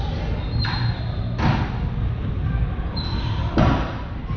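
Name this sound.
gym weights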